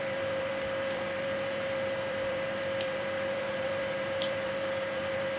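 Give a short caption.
A steady, unchanging whine at one pitch.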